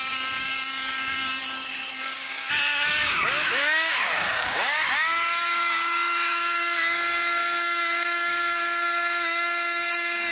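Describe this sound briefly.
Small petrol engine of lawn-care equipment running flat out with a steady whine.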